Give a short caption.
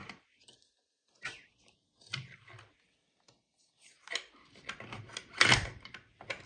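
Irregular clicks, taps and knocks of hard plastic and metal parts as a radio box is handled and pressed into place on an RC car's chassis.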